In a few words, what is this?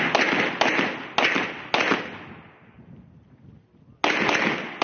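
pistol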